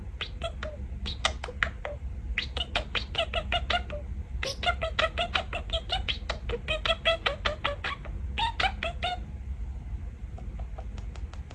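Pet budgerigar chattering: fast runs of clicks and short warbled chirps, with mimicked words ('peekaboo') mixed in. It dies down to faint ticks for the last couple of seconds.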